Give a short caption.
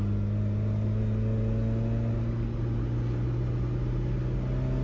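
Tofaş Doğan SLX's engine heard from inside the cabin as the car is driven hard.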